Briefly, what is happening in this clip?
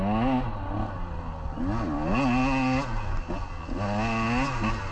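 KTM 150 two-stroke dirt bike engine revving up and falling back again and again as it is ridden.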